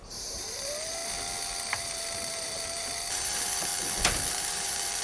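Small turbine water-flow sensor spun by breath blown through it: a whine that rises as the rotor spins up about half a second in and then holds steady, over the hiss of the blowing, with a click just past four seconds. Each turn of the rotor is counted as litres by a homemade Arduino flow meter.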